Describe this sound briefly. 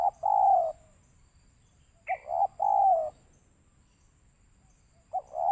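Spotted dove cooing.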